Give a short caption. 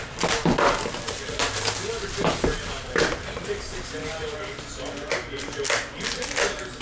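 Trading-card packaging being handled: a few sharp snaps and clicks of cardboard.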